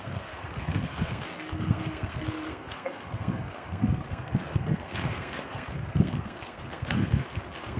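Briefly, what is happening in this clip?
Clear plastic packaging crinkling and rustling in irregular bursts as a bag is pulled open by hand, with a few sharp clicks.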